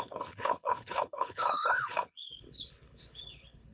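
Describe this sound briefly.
Spices being ground by hand on a grinding stone.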